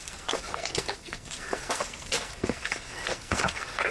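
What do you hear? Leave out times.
Irregular footsteps, scuffs and knocks on loose rock as people clamber through a narrow rock passage, with no steady rhythm.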